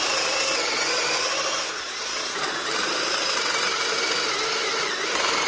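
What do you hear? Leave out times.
Handheld power drill with a depth-stop drill bit boring into a wooden board. Its motor whine wavers in pitch as the bit bites and clears chips.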